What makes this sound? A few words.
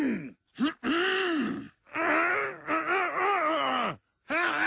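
human voice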